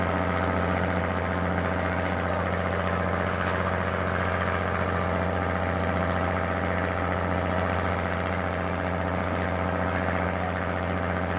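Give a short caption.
Fishing boat's engine running steadily, a loud, even low drone that holds unchanged throughout.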